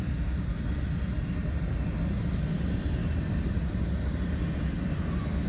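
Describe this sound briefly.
Freight cars of a CSX train rolling past at close range: a steady rumble of steel wheels on the rails, with faint wheel squeal sliding up and down in pitch now and then.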